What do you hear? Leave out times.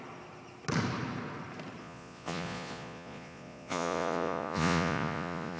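Basketball bouncing on a hardwood gym floor.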